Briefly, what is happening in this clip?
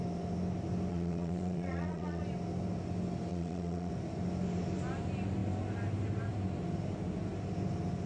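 Steady engine drone of a city bus heard from inside the cabin as it drives along, with brief faint voices at times.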